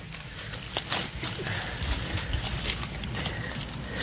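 Dry pineapple leaves rustling and crackling as a pup is worked loose from the mother plant, with a few sharp clicks about half a second and a second in.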